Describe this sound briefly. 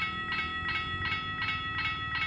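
SUELE electromechanical level-crossing bells ringing in rapid, even strikes.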